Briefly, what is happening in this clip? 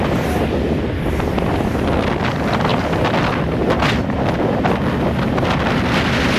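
Wind buffeting the microphone of a camera mounted on the outside of a moving Tesla, a steady heavy rushing roar mixed with road noise from the car driving.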